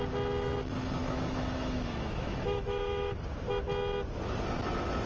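A vehicle horn honks three times, each honk under a second, the last two close together, over the steady rumble of wind and engine on a moving motorcycle.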